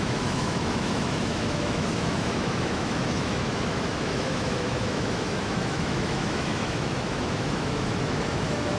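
Steady, even rushing noise with no separate sounds standing out.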